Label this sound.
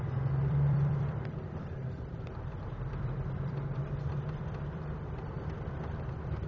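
truck engine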